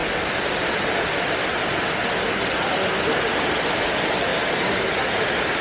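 Steady rushing of water being released through the dam's open gates, a constant roar with no breaks.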